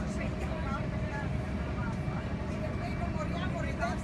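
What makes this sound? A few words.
boat engine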